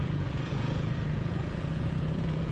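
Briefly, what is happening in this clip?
Dirt bike engine running under way on a trail, its pitch shifting up and down with the throttle.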